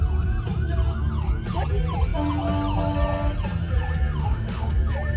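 Fire squad truck's siren on a fast yelp, sweeping up and down about three times a second as it responds code 3 with lights and siren. Partway through, a horn sounds steadily for about a second and a half over the siren.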